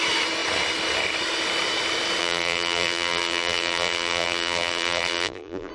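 Electric hand mixer running steadily, its wire beaters whisking egg yolk and oil as homemade mayonnaise emulsifies and thickens. It cuts off suddenly near the end.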